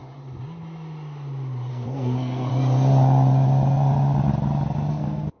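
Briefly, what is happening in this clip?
Racing car engines revving hard as three cars in turn accelerate up a hill road, one of them a Porsche 911. Each pass rises and falls in pitch through the gears and cuts off suddenly.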